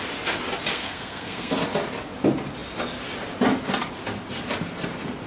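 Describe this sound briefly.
Handling noise as a large white reflector board is picked up and held in place: irregular knocks, scrapes and rubs.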